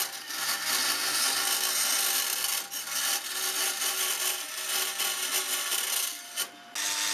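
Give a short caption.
Vertical band saw cutting sheet steel: a steady, loud hiss and whine of the blade in the metal.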